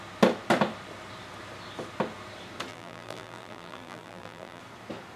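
Sharp plastic clicks and knocks from the front bumper trim of a B8 Audi S5 being worked and pressed into its retaining tabs: two loud clicks close together near the start, another about two seconds in, then a few lighter ticks.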